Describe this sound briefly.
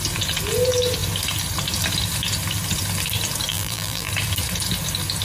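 Chopped garlic sizzling in hot oil in a wok, a steady hiss with a dense run of small crackles and pops, over a steady low hum.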